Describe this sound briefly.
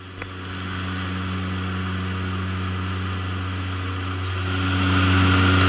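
Seaplane propeller engine droning in flight, heard from inside the cabin as a steady low hum with cabin noise.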